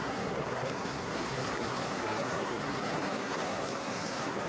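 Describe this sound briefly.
Steady wind noise on the microphone over choppy water splashing and lapping.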